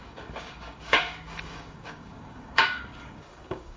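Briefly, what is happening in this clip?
Sharp metal knocks and clanks as a greased steel bolt is fitted through a motorcycle's suspension linkage and frame: about half a dozen at uneven intervals.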